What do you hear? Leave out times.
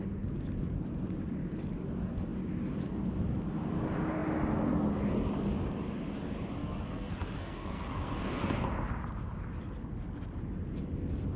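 A vehicle passing.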